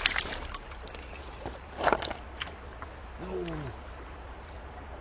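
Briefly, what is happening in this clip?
River water lapping and splashing against the shoreline rocks right at the microphone, over a steady low rumble.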